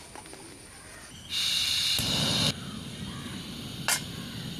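Portable LPG cylinder stove: a light metal clack as it is set down, then about a second and a half in a loud gas hiss from the burner, a sharp click, and the burner settles into a low steady rush. About four seconds in, a sharp metal clank as a non-stick pan is set on the burner.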